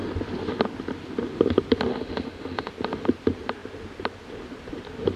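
Irregular sharp clicks and taps over a low rumble: handling and rustle noise on a body-mounted action camera as the wearer moves about on the launch slope.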